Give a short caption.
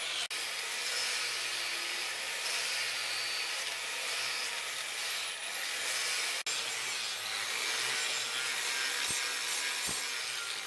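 Electric angle grinder with an abrasive disc running and grinding, a steady rough hiss with a high whine, first sanding the rubber-wrapped handle of a cleaver and later grinding the steel blade.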